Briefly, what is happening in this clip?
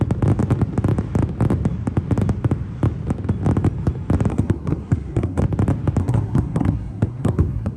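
A dense barrage of aerial fireworks.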